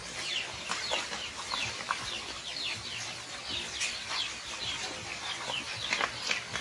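Many short, high-pitched chirps, each falling in pitch, repeated several times a second, with a louder rush of noise near the end.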